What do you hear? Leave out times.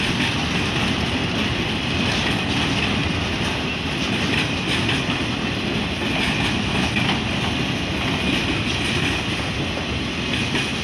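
Freight train of boxcars rolling past, with steady rumble and wheel clatter over the rails.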